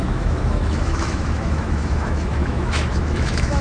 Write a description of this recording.
evening sea and traffic aurality, project "silent spaces"